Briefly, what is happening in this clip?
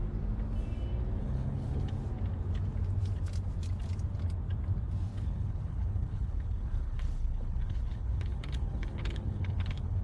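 Car driving through city traffic: a steady low road and engine rumble, with scattered short clicks and knocks throughout.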